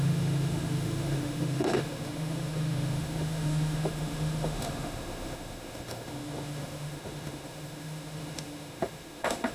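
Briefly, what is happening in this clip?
Small screwdriver working on a plastic thermostat housing, with a few sharp clicks and taps.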